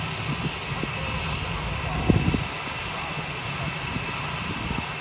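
Boeing F/A-18 Super Hornet jet engines running at taxi power: a steady jet whine over a low rumble, with a brief low thump about two seconds in.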